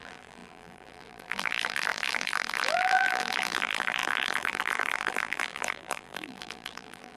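Spectators applauding: a dense patter of clapping starts about one and a half seconds in and dies away near the end, with one short rising shout from the crowd among the claps.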